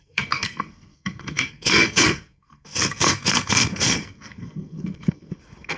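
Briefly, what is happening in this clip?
Metal parts of a spring balancer being handled and worked with hand tools: scattered clinks, knocks and scrapes.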